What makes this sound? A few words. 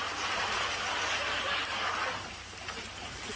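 water slide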